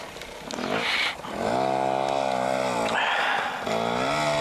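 2021 GasGas MC450F's single-cylinder four-stroke engine running, its revs held steady, then dipping and rising again near the end. A short rush of noise comes about a second in, before the engine sound builds.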